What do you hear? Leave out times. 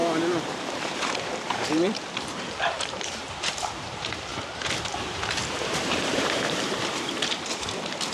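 Small waves washing onto a pebble beach, the surf swelling and easing, with footsteps crunching and clicking on loose stones.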